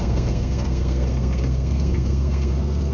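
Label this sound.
vehicle engine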